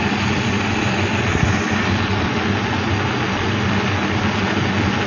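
Gas stove burner burning on a high flame under a clay pot, giving a steady hiss with no changes.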